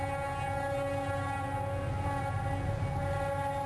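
Air horn of an approaching Norfolk Southern locomotive, still out of sight, sounding one long continuous multi-note chord, over a low rumble.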